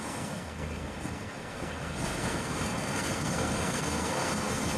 Ottange, France - Pulsed water
In an undeground iron mine, we found a pipe routing water with very high pressure. There was a hole in the pipe, because everything is rusted. Cyclically, high pressure causes geysers. This makes a quite anxiety ambience.